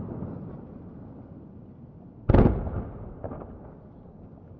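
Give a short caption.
Aerial firework shells bursting in quick volleys, each sharp bang trailing off in a rumbling echo.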